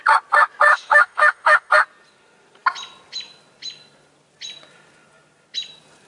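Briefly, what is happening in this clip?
Eastern wild turkey gobbler gobbling.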